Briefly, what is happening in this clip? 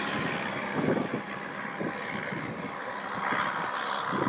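Road traffic passing.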